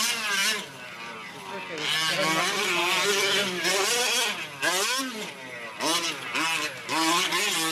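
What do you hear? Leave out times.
The small two-stroke gas engine of a 1/5-scale RC short course truck, revving up and down as it races around a dirt track.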